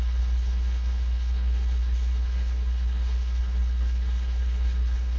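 Steady low electrical hum with faint higher overtones, unchanging throughout; a background hum on the recording.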